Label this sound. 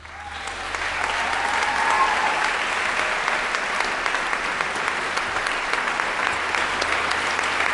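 applause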